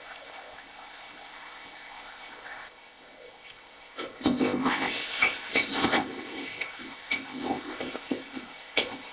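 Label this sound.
stirring spoon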